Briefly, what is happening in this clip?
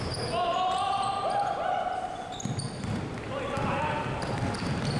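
Indoor basketball game on a wooden court: players' voices calling and shouting, echoing in a large hall, with a ball bouncing and scattered knocks.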